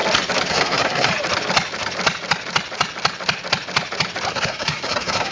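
Hit-and-miss stationary engine running, with sharp exhaust beats and clicks several times a second, slightly uneven in their spacing.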